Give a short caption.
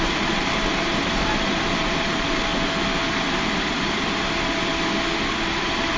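JR Central 313 series 5000-subseries electric train running at speed, heard from on board.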